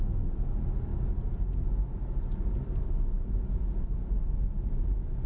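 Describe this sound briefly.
Car on the move, heard from inside the cabin: a steady low rumble of engine and road noise, with faint tones shifting in pitch as it drives.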